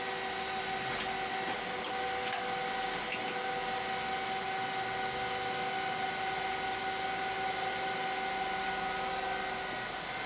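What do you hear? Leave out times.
Citizen F12 CNC Swiss-type lathe running its program, a steady mechanical whine of several tones.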